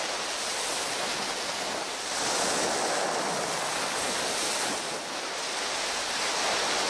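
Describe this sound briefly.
Heavy surf crashing and washing up a beach, mixed with strong wind.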